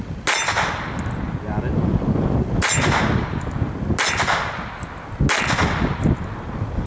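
Five shots from an Astra Cub .22 Short pocket pistol, fired one at a time about one and a half to two and a half seconds apart. Some are followed by the clang of a steel target being hit.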